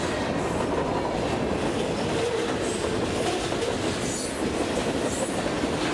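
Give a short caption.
Freight train cars rolling past: a steady, loud rumble of steel wheels on rail, with the rhythmic clickety-clack of wheels crossing rail joints. The cars are a mixed consist of boxcars, a tank car, covered hoppers and lumber flatcars.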